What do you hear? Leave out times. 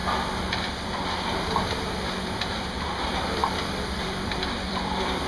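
Air-flywheel indoor rowing machine being rowed hard: a steady whoosh of air from the spinning flywheel.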